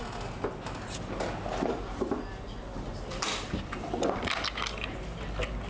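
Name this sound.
handling noise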